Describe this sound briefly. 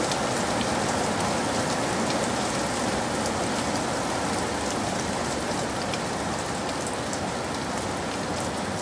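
Steady rain falling, an even rush of water with many small drop ticks running through it, unchanging throughout.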